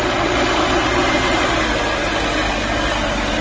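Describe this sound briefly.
Heavy diesel engine of earth-moving machinery running steadily, with a couple of sharp knocks.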